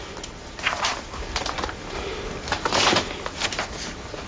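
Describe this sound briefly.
Paper rustling as old books are handled and their pages leafed and turned, in a run of irregular swishes.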